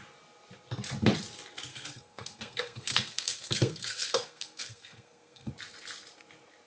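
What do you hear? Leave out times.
Kittens playing around a cloth curtain and a sisal cat tree: irregular scuffles, thumps and rustles of paws, claws and fabric.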